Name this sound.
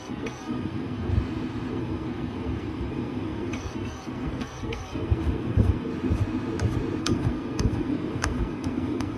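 plastic parts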